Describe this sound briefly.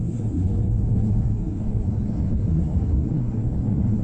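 Engine and tyre noise of a car driving in city traffic, with vehicles passing close alongside, growing steadily louder.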